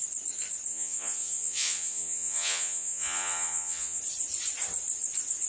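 Night insects trilling in a steady, high-pitched, pulsing drone, with a few faint knocks.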